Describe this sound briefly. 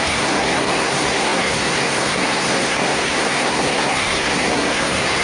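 Heavy rain falling steadily, a dense even hiss with no thunder.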